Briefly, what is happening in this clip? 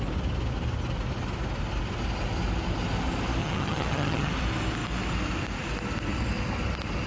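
Heavy trucks' diesel engines running as they drive slowly past close by, a steady low rumble with a broad hiss over it.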